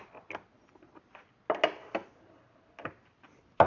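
A metal mold clicking and knocking as it is handled and set into a benchtop injection molding machine, then one loud clunk near the end as the quick-release toggle clamp is thrown to lock the mold in place.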